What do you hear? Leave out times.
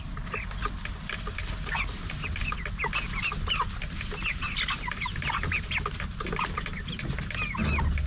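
A flock of 44-day-old Cornish Cross broiler chickens clucking and chirping, with many short calls overlapping throughout.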